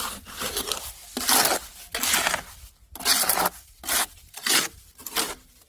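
A series of about eight rough scraping, crunching strokes, each under a second long, coming irregularly.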